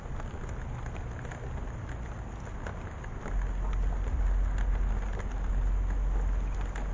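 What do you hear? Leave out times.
Steady crackling hiss of the outdoor background through a trail camera's microphone.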